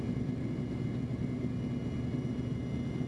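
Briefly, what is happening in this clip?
Steady cabin roar of an Embraer ERJ-145 regional jet in flight: the rear-mounted Rolls-Royce AE 3007 turbofans and airflow, with a faint steady high whine over the roar.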